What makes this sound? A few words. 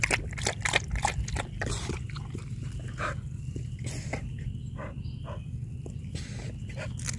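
dog drinking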